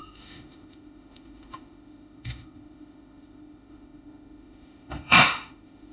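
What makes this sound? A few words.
food chopper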